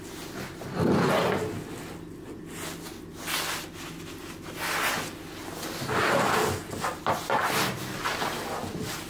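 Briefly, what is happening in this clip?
Wooden strips being slid and pushed together across a wooden workbench.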